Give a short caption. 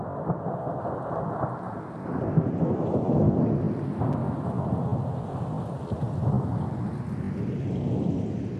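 Thunderstorm sound.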